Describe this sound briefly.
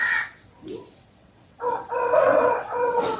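A rooster crowing.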